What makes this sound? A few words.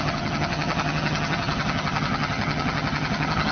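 sawmill engine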